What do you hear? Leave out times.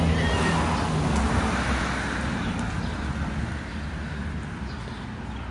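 A car passing by.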